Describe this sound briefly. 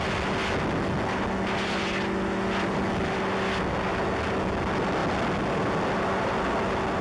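Powered parachute's engine and propeller running steadily in flight, a loud, close drone that holds one unchanging pitch.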